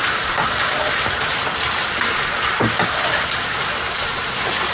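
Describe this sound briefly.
Kitchen knife slicing tomatoes on a wooden cutting board: scattered sharp knocks of the blade hitting the board over a steady hiss.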